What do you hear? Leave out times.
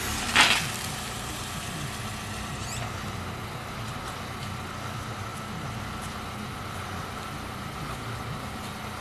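Steady low hum of an idling engine.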